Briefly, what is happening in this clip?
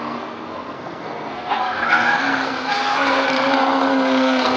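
American V8 muscle and sports cars (Chevrolet Corvette C6, Ford Mustang, Chevrolet Camaro) accelerating hard on track, engines revving up through the gears in three separate passes.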